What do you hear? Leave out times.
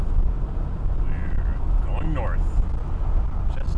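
Steady, loud low rumble of road and wind noise heard from inside a car cruising at highway speed.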